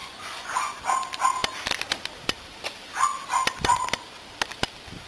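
A dog whining in two short bursts of high-pitched notes, about half a second in and again about three seconds in, with scattered sharp clicks throughout.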